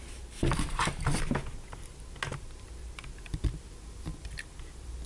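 Typing on a computer keyboard: irregular keystroke clicks, a quick cluster about half a second in, then sparser taps.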